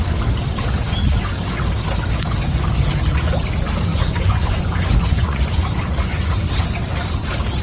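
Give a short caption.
Water flowing and trickling steadily in a fountain's shallow stone channel, with a low rumble underneath.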